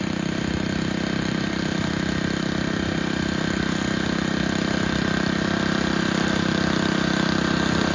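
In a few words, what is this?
lawn mower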